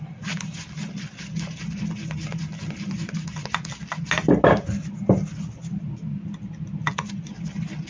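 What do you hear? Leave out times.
A small screwdriver working a screw out of a 2-stroke scooter carburetor to free the float: faint scratching, rubbing and light clicks of metal parts being handled over a steady low hum.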